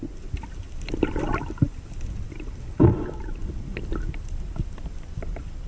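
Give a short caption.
Water rushing and gurgling around a spearfisher's camera as it moves under water and through the surface. A low, steady rumble runs under irregular splashy swells.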